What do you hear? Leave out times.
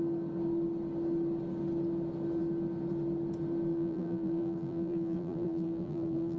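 Cabin noise of an Airbus A320-214 taxiing, heard from a window seat over the wing: the CFM56 engines' steady hum with one droning tone, over a constant rush of noise.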